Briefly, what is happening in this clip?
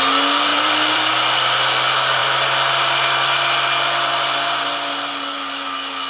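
Tool and cutter grinder motor starting up.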